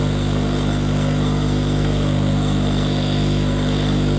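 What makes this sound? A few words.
mains hum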